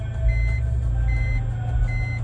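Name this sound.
reversing beeper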